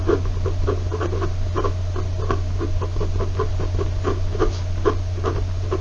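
Steel Omniflex fountain pen nib writing letters and numbers on smooth 90 gsm paper: a quick run of short scratching strokes, several a second. The nib is very scratchy, carving into the paper as it writes.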